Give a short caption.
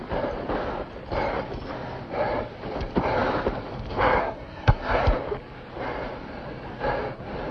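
A crowd of men shouting and calling out around a fistfight, with sharp punch and blow impacts landing at irregular intervals.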